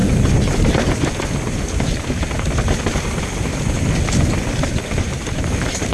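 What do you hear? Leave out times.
Mountain bike descending a rocky dirt trail: a continuous rumble of tyres over stones and roots.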